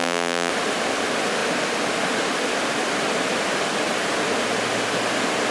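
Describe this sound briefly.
Mountain river rushing over a shallow, stony riffle: a steady, even rush of water.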